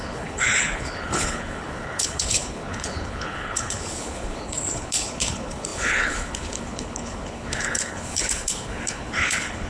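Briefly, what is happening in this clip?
Crows cawing repeatedly, short separate calls spread throughout, with sharp clicks and taps from tent poles being handled and taken down.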